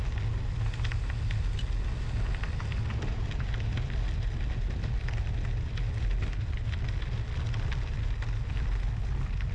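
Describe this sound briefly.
Wind buffeting an action camera's microphone on a moving bicycle, a steady low rumble, over a dense crackle of studded winter tyres rolling on snow and ice.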